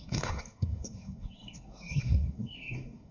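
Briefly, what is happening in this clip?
Outdoor ambience: low wind and handling rumble on the microphone, faint bird chirps, and a few sharp knocks.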